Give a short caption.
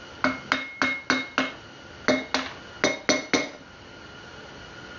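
Hammer tapping on the steel lock tabs at the rear sprocket bolts of a 1973 Honda CL350, flattening the tabs. There are ten sharp, ringing metal taps in two quick runs of five, with a short pause between them.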